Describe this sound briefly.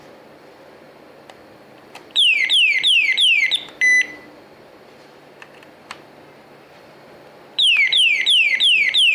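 Laptop anti-theft cable-lock alarm controller sounding: three quick high beeps.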